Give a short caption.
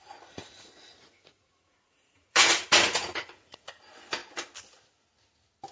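A metal pressure cooker being handled on a gas stove: a run of knocks and clinks of metal on metal.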